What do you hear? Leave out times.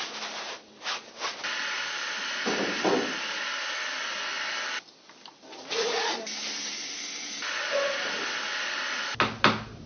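Close-up foley sounds in a sequence: thick paint being smeared and mixed, a steady hiss.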